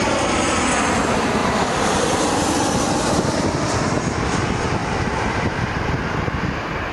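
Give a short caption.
Boeing 737 jet engines running at taxi power: a steady jet whine and rumble.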